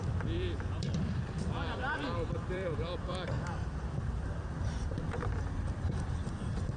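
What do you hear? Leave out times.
Footballs being struck in a shooting drill.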